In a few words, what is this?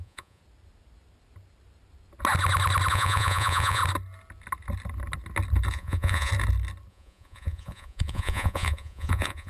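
airsoft gun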